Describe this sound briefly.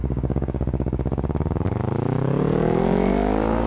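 Kawasaki Ninja 250 FI parallel-twin engine through an Akrapovic slip-on exhaust, heard close to the muffler.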